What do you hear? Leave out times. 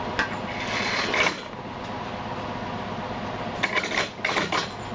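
Steady machine hum with several fixed tones, under the clinks and knocks of metal tools being handled at a bench vise.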